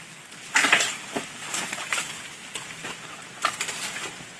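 Dry bamboo and brittle undergrowth being pulled loose and hacked with a bolo: a loud crack and rustle about a second in, then several lighter, irregular snaps and knocks of dry wood.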